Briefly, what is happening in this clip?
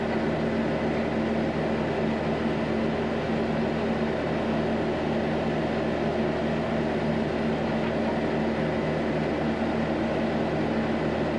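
Bobcat S250 skid steer's diesel engine idling steadily.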